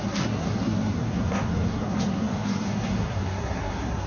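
A car engine running close by: a steady low hum that drops away about three and a half seconds in, over outdoor car-park noise with a few light clicks.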